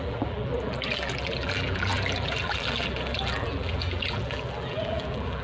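Water splashing and trickling as a small aquarium net is swept through a plastic tub and lifted out, draining, with scattered irregular splashes and drips from about half a second in.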